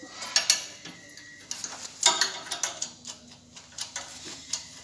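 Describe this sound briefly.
Scattered metal clicks and clinks of a valve spring compressor being unscrewed and lifted off a Greaves engine's cylinder head, with the valve collets already seated.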